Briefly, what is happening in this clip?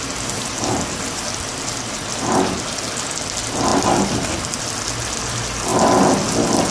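Chicken curry in coconut milk simmering and crackling in a nonstick wok, the sauce boiling down to thicken.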